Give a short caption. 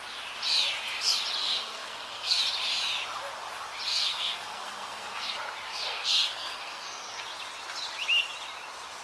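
Birds calling outdoors.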